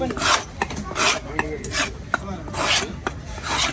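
A knife scraping in quick repeated rasping strokes, about two a second, with a few sharp clicks between them.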